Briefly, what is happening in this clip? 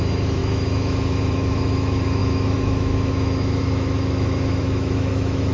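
Zanussi IZ161W washing machine on a spin at high speed, its drum and motor giving a steady hum that holds one pitch throughout.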